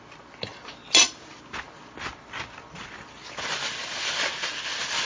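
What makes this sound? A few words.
paper towel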